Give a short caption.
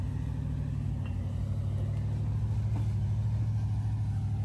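Off-road vehicle's engine running under throttle.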